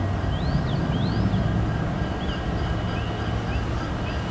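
CSX six-axle diesel locomotive rumbling low and steady as it moves at a crawl, with short bird chirps several times over it.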